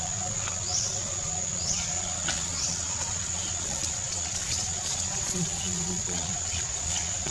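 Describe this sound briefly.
Forest ambience: a steady high-pitched insect drone.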